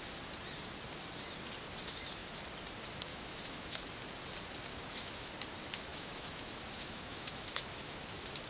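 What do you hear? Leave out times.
Crickets calling in one steady, high-pitched trill that runs unbroken, with a few faint clicks over it.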